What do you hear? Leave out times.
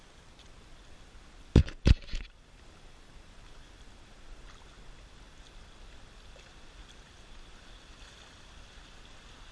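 Fast river water rushing and splashing around an inflatable kayak running through riffles, with paddle blades dipping into the water.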